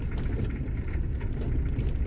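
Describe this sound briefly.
Dodge Ram pickup driving over rough, snow-covered field ground: a steady low rumble of engine and drivetrain, with many rattles and knocks from the rusty truck's body and suspension as it bounces.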